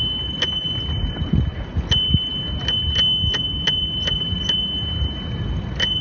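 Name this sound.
bicycle bell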